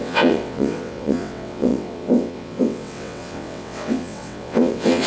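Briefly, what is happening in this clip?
Felt-tip marker writing on a whiteboard.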